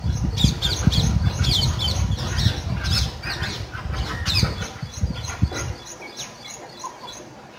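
A small songbird chirping at its nest: quick high chirps, several a second, that thin out after about five seconds, over a low rumble that stops at about six seconds.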